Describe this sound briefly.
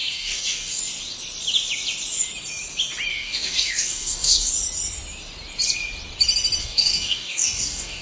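Birds chirping and calling: many short, overlapping high-pitched calls over a faint, low outdoor background noise.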